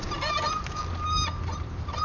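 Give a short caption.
Talaria electric dirt bike rolling down a rocky trail: a steady low rumble with scattered knocks and rattles as the tyres and suspension hit rocks and roots.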